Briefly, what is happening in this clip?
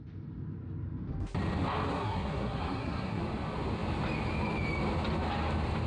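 Low road rumble inside a moving car, growing louder.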